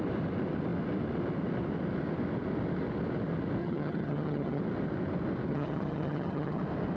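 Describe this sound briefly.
Steady road and wind noise of a car travelling at highway speed, heard from inside the cabin.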